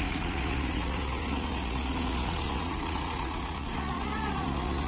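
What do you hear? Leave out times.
Diesel tractor engines running: the Mahindra Arjun 605 DI loader tractor's engine speeds up and slows down several times as it scoops and lifts soil with the front loader.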